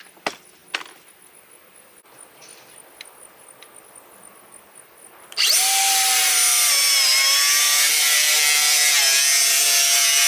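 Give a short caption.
Power tool working 1-inch rough-cut siding boards in three runs.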